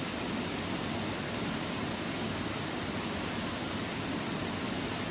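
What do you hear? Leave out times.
Steady rushing of a stream flowing, an even wash of water noise that does not change.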